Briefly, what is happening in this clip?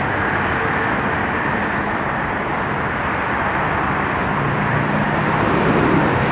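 Boeing 787 jet climbing out after takeoff and passing overhead: a steady jet rumble builds.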